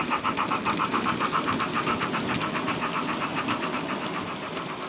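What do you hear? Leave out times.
Hornby Large Prairie model's DCC sound decoder playing steam-engine chuffs through a small sugarcube speaker under the chimney: a quick, even chuff rhythm as the locomotive runs past with its coaches.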